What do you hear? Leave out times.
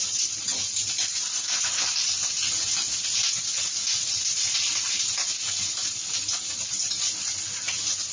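Pork cheek frying in its own rendered fat in a nonstick wok: a steady sizzle with many small crackles and pops.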